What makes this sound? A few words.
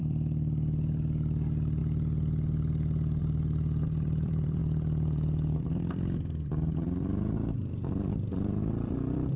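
vehicle engine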